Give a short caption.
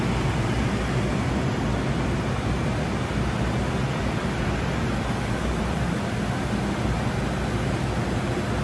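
Bürkle LFC 1600 roll-to-roll UV roller coating line running: a steady, even machine noise with a low hum underneath, the line feeding film at five linear meters per minute.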